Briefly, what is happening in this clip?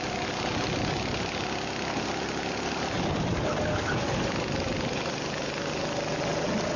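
Rental kart engine heard from on board while racing.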